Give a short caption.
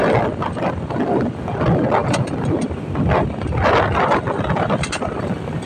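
Wind buffeting the microphone while riding on a moving motorcycle, over the engine and road noise. The buffeting comes in uneven gusts.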